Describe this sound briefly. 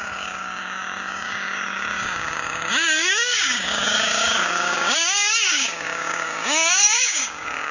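HPI Savage's LRP .32 big-block two-stroke nitro engine with a tuned pipe, idling and revving up repeatedly in sharp throttle blips that rise and fall in pitch as the truck drives. The owner says a defective O-ring on the high-speed needle was letting the mixture lean itself out.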